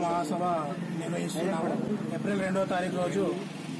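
A man speaking Telugu in continuous speech.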